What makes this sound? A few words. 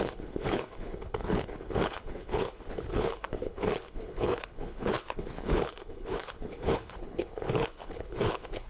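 ice chewing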